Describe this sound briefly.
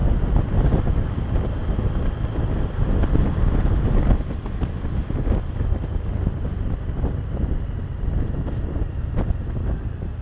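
Wind buffeting the microphone over the engine and road noise of a Cagiva Navigator V-twin motorcycle riding along.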